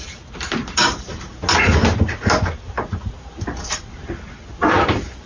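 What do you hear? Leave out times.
Scattered clicks, knocks and light metal rattles from a disc brake caliper and its bolts being handled and fitted onto a scooter's rear brake adapter, with short bouts of rustling between them.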